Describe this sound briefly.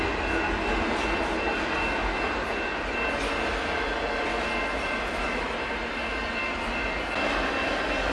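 Union Pacific double-stack container train's cars rolling past at a steady pace: a continuous rumble and rattle of wheels and loaded stack cars on the rails, with a faint steady high ringing tone over it.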